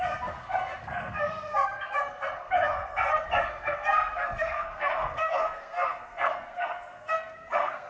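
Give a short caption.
A pack of beagles baying, several voices overlapping in quick repeated bays that start suddenly and keep going. This is the hounds giving tongue while running a rabbit's scent trail.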